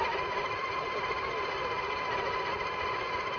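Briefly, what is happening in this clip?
Electric motor and gears of a Traxxas Summit radio-controlled truck whining as it drives.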